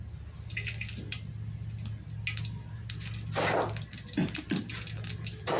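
Oil dripping from a perforated metal strainer into a hot wok holding a little oil: scattered soft drips and ticks, with a couple of louder metal clatters of the strainer and spatula about midway and near the end, over a low steady hum.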